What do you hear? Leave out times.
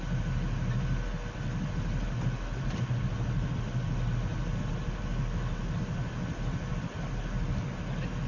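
Work-machine engine idling steadily.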